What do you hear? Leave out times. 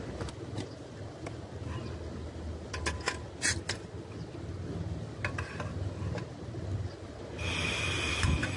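Outdoor ambience with scattered clicks and knocks over a low rumble.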